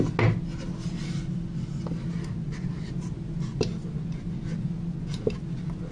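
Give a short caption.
Hands handling an unfinished linden-wood box blank.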